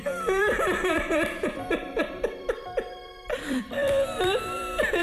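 Person sobbing and wailing in short, halting cries that bend up and down in pitch, with a brief lull about three seconds in.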